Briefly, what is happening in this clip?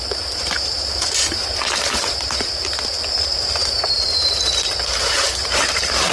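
Scattered crackles and snaps of tough, dry palm fibre being pulled and broken off a freshly chopped palm trunk by hand.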